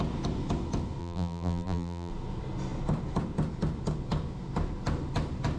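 Meat mallet pounding raw beef steak on a plastic cutting board: a quick run of repeated thuds, about three to four strikes a second, tenderizing and flattening the meat. A steady low hum runs underneath.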